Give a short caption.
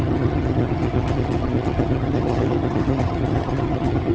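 Tobu 6050-series electric train running at a steady speed, heard from inside the car behind the driver's cab. Its steady hum from the TM-63 traction motors and gearing holds one pitch under the rumble of the rails, with the car's loose doors rattling and clicking.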